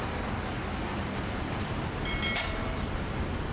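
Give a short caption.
Deccan Express passenger train running at speed, heard from on board: a heavy rumble with the wheels clattering over rail joints.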